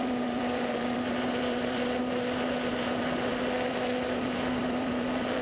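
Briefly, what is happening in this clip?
E-flite Apprentice RC trainer plane's electric motor and propeller running at a steady pitch in flight, heard up close from on board, with wind rushing over the microphone.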